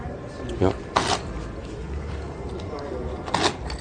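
Playing cards sliding across a blackjack table's felt as they are dealt: two brief, faint swishes, about a second in and again near the end, over low room noise.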